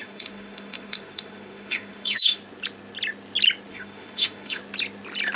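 Budgerigar chattering: an irregular run of short, sharp high-pitched chirps and clicks, loudest about two seconds in.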